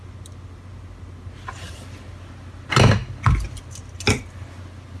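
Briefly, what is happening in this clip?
A few sharp knocks and clicks of tools and small parts being handled on a workbench.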